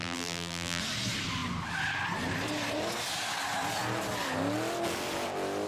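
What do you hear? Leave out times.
Rally cars' engines revving hard through tarmac corners in several separate passes, the pitch climbing and dropping with each gear change.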